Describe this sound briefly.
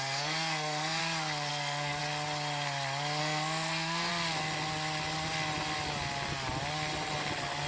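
Troy-Bilt TB4218 42cc two-stroke chainsaw running at high revs while cutting into an oak stump, its engine pitch sagging and picking up again as the chain bites and frees in the wood.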